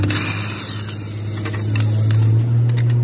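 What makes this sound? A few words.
impact wrench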